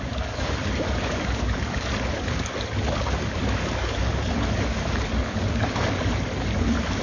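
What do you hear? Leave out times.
Shallow, fast-flowing stream rushing and splashing, with the sloshing of legs wading through the water.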